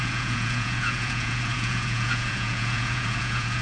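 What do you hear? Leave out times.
Fish elevator running over a raceway with water rushing and splashing, a broad steady rumble.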